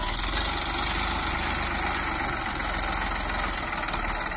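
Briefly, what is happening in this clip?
Massey Ferguson diesel tractor engine running steadily while working a front loader, scooping soil and lifting the bucket.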